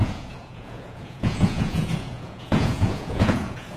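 Gloved punches landing during sparring: irregular sharp thuds and slaps, several hits a second or so apart.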